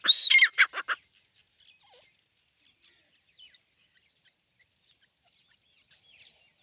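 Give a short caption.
Grey francolin (teetar) calling.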